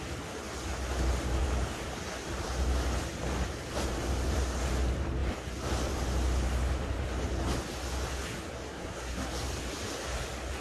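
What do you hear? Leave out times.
Wind buffeting the microphone on a boat under way, with water rushing and splashing along the hull and a steady engine hum underneath.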